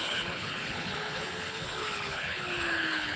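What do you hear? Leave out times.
Electric angle grinder grinding metal.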